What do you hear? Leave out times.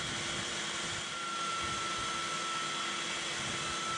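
Compact belt sander with a 180-grit belt running steadily on a dust-extraction vacuum hose, a constant motor hum under a loud airy hiss.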